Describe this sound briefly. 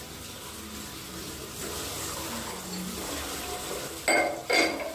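Bathroom sink tap running into a ceramic basin, with a few sharp clinks of a drinking glass knocking on the sink.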